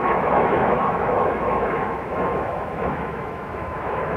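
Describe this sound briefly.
Airliner passing overhead.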